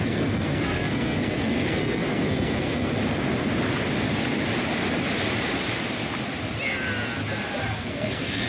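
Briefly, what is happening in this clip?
Ocean surf breaking and washing up a sandy beach: a steady rush of foamy water that swells and eases as the waves come in.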